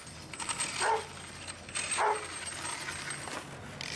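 A dog barking twice, about a second apart, each bark short and dropping in pitch.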